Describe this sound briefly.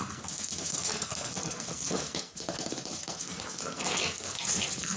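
7½-week-old Chihuahua puppies whimpering and yipping at each other while they play.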